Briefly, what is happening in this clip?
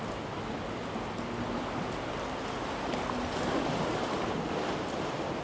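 Sea surf washing against a rocky shore.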